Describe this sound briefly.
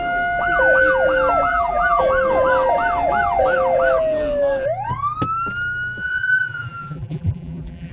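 Police siren running several tones at once.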